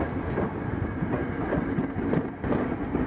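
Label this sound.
commuter train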